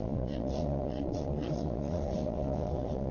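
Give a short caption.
Ballpoint pen scratching across paper in many short, quick strokes as lines are sketched, over a steady low hum.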